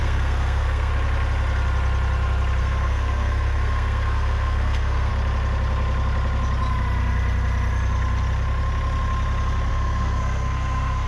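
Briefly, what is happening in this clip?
Kubota compact tractor's diesel engine running steadily under work as its front loader digs and clears brush, with a steady thin whine over the low engine hum.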